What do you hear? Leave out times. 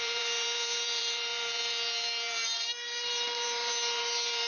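Combination jointer-thickness planer running, its cutterhead giving a steady high whine. Boards are fed through the thickness planer in several passes: loud cutting noise while each board is planed, dropping back to the bare whine in short gaps between boards.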